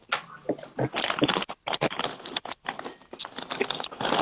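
Irregular crinkling, rustling and crunching close to the phone's microphone: a snack wrapper being handled and crunchy food being eaten.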